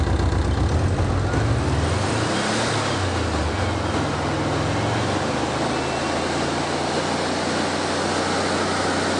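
Air-cooled flat-four engine of a fuel-injected Mexican VW Beetle running in the workshop. About one and a half seconds in its speed rises, then holds steady at the higher speed. Its oxygen sensor reads lean at this point.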